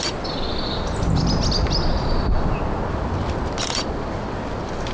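Camera shutter clicking twice, about four seconds apart, over steady outdoor ambience. A bird gives a short chirping trill about a second in, and a dull thump comes near the middle.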